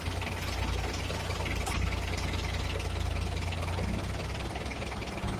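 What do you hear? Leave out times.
Hidromek backhoe loader's diesel engine running steadily while its bucket tips manure into a trailer.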